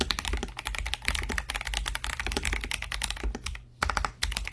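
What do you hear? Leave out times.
Mechanical keyboard with Akko Starfish linear switches being typed on fast and steadily.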